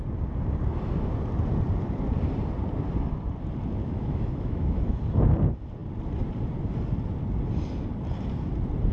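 Wind rushing over the microphone of a bicycle-mounted camera while riding, a steady low rumble with one louder surge a little past halfway.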